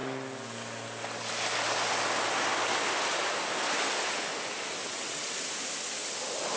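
Atlantic surf washing up a sandy beach: a loud hiss of foaming water that swells in about one and a half seconds in and rises and falls with each wave. A steady low hum fades out during the first second.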